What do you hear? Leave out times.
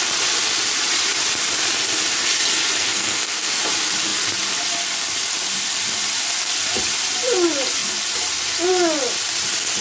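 Carrots, onion and garlic sizzling in oil in a wok, stirred with a metal spatula that scrapes and clicks against the pan now and then.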